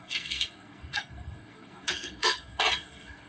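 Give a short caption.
Spatula scraping and tapping against a kadai and a steel plate while cooked vegetables are served out: scattered light clicks and scrapes.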